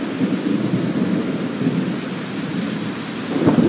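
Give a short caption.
Thunder rolling through a storm over steady rain.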